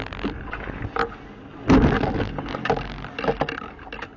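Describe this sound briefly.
Car driving on a wet, slushy road heard from inside the cabin.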